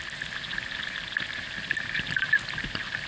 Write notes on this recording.
exploring sound territories beyond common human hearing. underwater sounds via hydrophones and vlf/air electricity via diy electromagnetic antenna Priezor